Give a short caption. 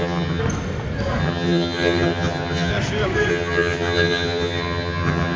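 Basketball dribbled on a hardwood gym floor during a game, with the voices of players and spectators throughout.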